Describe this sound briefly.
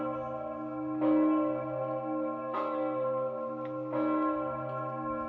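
The Augustin bell, one of the largest church bells in the Czech Republic, swinging and ringing in its tower.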